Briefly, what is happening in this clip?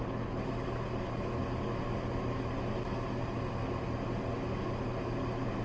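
A fan motor running with a steady low hum and an even hiss.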